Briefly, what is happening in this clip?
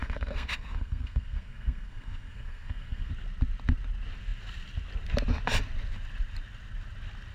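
Small open boat under way slowly on the sea: a steady low rumble of wind and water on the microphone.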